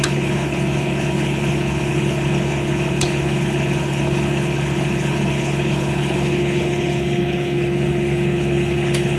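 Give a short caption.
Skid loader engine running steadily.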